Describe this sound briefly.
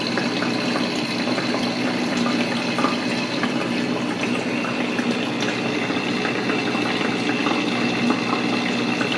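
Small aquarium's filter running: a steady trickle and splash of water falling back into the tank, over a low steady hum.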